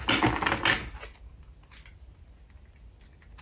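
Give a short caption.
A deck of oracle cards being shuffled by hand.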